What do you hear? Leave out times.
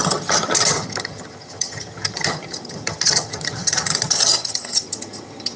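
Loose 1/4-inch-pitch steel saw chain rattling and clinking as it is handled and fitted around the chainsaw's guide bar: a quick, uneven run of small metallic clicks.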